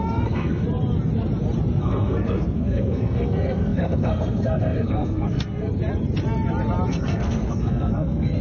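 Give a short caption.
Loud steady rumble of an airliner cabin in flight.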